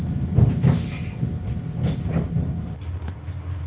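RA2 diesel railbus heard from inside the car as it comes into a station: a steady low engine and running hum with knocks and rattles from the car body. The running note drops about three seconds in.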